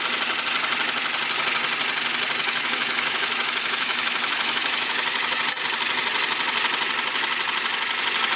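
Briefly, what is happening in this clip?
Homemade rotary steam engine running steadily as an air blower, a fast even clatter with a hiss.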